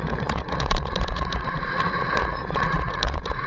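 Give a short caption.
A fat bike's wide tyre rolling over packed snow, heard through a camera mounted on the bike: a loud, steady rumbling hum with frequent clicks and rattles from the bike and mount.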